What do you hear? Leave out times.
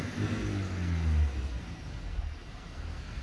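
A car engine revving as a vehicle drives past on the street.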